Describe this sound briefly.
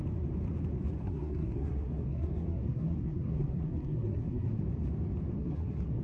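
Cabin noise of an Airbus A350-1000 taxiing: a steady low rumble from its Rolls-Royce Trent XWB engines at taxi thrust, unchanging throughout.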